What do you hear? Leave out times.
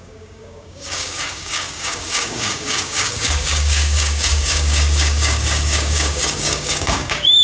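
Fireworks castillo burning.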